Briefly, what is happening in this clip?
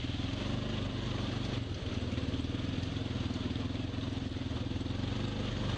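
ATV engine running at a fairly steady speed during a trail ride, heard from a goggle camera on the rider. Its note shifts a little up and down under a constant, dense noise of wind and terrain.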